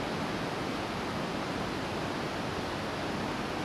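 Steady rush of flowing water, an even unbroken noise.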